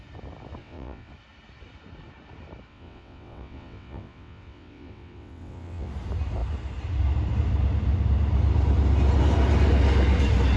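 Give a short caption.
A freight train of container flatcars rolls past close by. Heavy wheel rumble and clatter.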